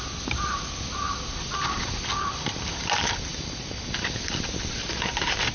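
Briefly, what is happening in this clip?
A crow cawing in a string of about five calls.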